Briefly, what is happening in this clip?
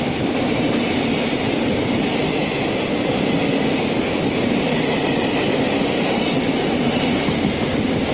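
A JR Freight EF210 electric locomotive comes past hauling a long container freight train.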